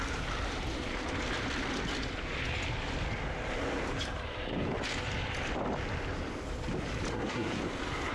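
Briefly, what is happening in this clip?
Wind rushing over the camera microphone and mountain-bike tyres rolling on a dry dirt trail during a fast descent, a steady loud noise.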